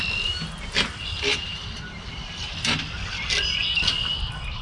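Outdoor ambience: a high, thin chirping that comes and goes over a low wind rumble, broken by about five sharp clicks.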